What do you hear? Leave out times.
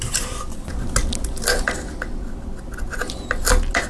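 Irregular small scrapes and clicks as foam filler is picked and cut out of a hollow plastic rifle buttstock with a hand tool.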